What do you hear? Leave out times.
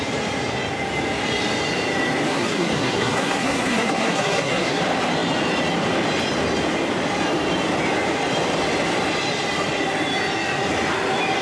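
Double-stack intermodal container cars rolling past at close range: a loud, steady rumble of steel wheels on rail with rhythmic clickety-clack over the rail joints and a few thin steady tones above it.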